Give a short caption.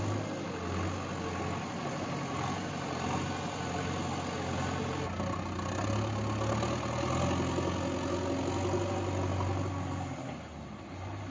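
JCB 3DX backhoe loader's diesel engine running as the machine drives and works its front loader bucket.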